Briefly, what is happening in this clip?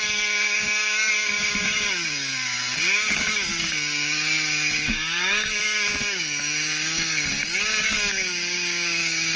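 Chainsaw running hard in a cut into a tree trunk, its pitch dropping again and again as it bogs down under load and picking back up between pushes.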